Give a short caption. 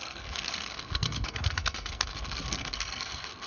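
Steady hiss of falling rain, broken by a few short, low rumbling thumps.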